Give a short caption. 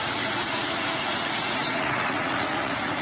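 Mitsubishi Fuso tanker truck's diesel engine running steadily as the truck drives slowly forward.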